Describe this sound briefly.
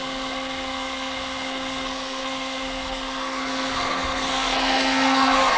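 Handheld electric heat gun running, its fan motor giving a steady hum over a hiss of blown hot air as it shrinks heat-shrink tubing around a drone landing-gear leg.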